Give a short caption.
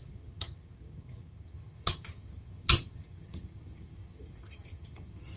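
Small, scattered plastic clicks and taps as a plastic opening pick pries at the iPad Air 2's press-fit display connectors on the logic board.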